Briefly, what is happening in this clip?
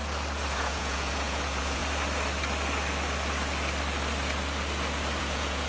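A John Deere tractor's diesel engine runs while the front-mounted WeedControl Steel Maximo's three spinning steel-wire brushes scrape weeds out of cobblestone joints.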